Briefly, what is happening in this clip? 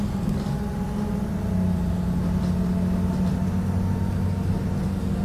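A 2018 Blue Bird Vision school bus driving along, heard from inside: a steady low engine hum over road rumble, its pitch shifting slightly a few times.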